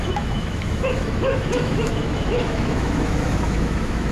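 Steady low rumble of street traffic, with scattered light clinks and rustles as bottles and plastic litter are pulled out of a tipped-over metal tree guard.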